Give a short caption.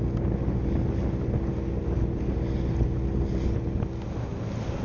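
Motor houseboat under way: its engine runs with a steady low drone, mixed with wind on the microphone and water rushing along the hull.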